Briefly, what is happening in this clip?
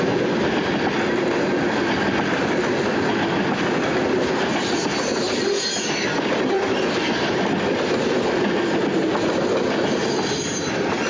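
Freight train cars rolling past close by.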